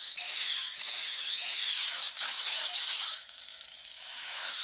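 Proffieboard lightsaber playing Kyberphonic's 'AM' unstable-blade sound font through its small 22 mm speaker: a crackling, hissing hum broken by clash hits about a second in and again around two and a half and three seconds. Near the end the sound swells, then cuts off suddenly as the blade shuts off.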